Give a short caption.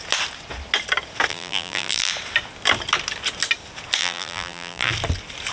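Dry dead branches and twigs being snapped by hand for firewood.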